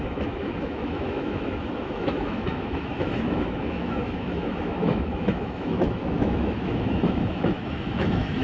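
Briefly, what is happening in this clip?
Train running along the track, its wheels clicking over the rail joints with a steady rumble underneath.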